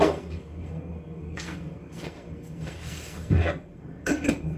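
A few light clicks and knocks from a plastic tumbler and its screw-on lid being handled, with one duller knock about three and a half seconds in as it is set down.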